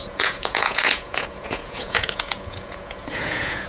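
Plastic blister pack on a card backing being opened by hand, with a run of sharp crackles and pops in the first second, then scattered small ticks and a soft rustle near the end.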